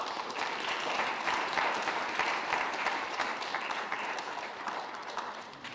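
Audience applauding: many hands clapping together, starting abruptly and dying away towards the end.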